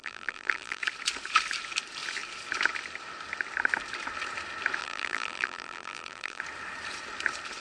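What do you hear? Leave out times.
Mountain bike riding over a rough dirt forest trail: tyre noise on dirt and leaves with frequent sharp clicks and rattles as the bike jolts over the ground.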